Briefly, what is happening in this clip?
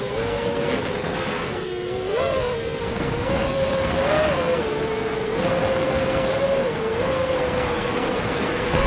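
Racing quadcopter's four Racerstar BR2206 2300KV brushless motors and DALPROP T5050C three-blade propellers whining over wind noise, the pitch rising and falling again and again as the throttle changes in flight.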